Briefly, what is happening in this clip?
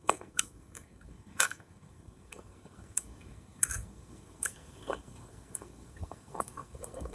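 Irregular small clicks and taps from handling a First Gear toy rear-loader garbage truck and its little plastic garbage carts, as the parts are fitted and set down.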